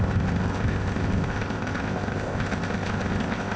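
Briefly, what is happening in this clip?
Steady wind buffeting and road noise from a bicycle moving along a highway shoulder, heard through a handlebar-mounted camera's microphone, with a low rumble throughout.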